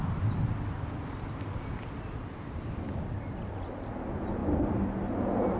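Wind buffeting the microphone: a low, rumbling noise that rises and falls in gusts. A faint steady hum joins about four seconds in.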